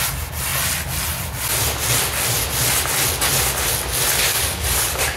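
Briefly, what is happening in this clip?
Small paint roller spreading wet chalkboard paint across a hardboard panel.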